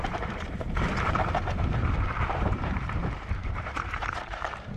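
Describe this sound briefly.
Riding noise from a Voodoo Zobop-e electric mountain bike on a rough trail: a steady rumble of tyres and wind, with scattered rattles and knocks from the bike over bumps.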